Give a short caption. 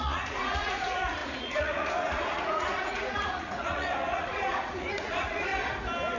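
Several voices calling out and talking over one another in a large, echoing hall, with crowd chatter behind them: spectators and corner coaches at a jiu-jitsu match.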